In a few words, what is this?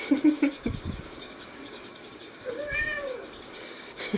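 cat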